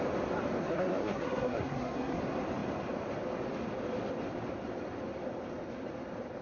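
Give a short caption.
Electric-hauled passenger train rolling across a railway bridge.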